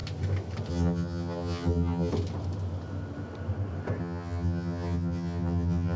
Lom, Česká republika - elevator
more infos in czech: